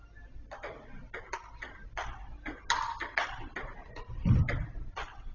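Small-sided football game on artificial turf in a large indoor hall, heard from a distance: scattered sharp knocks and taps of the ball being kicked and bouncing, with a busier stretch around three seconds in.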